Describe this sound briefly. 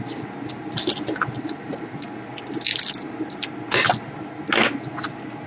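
Scattered small clicks, taps and scratches of hands handling a roll of thermal tape and small tools on a workbench.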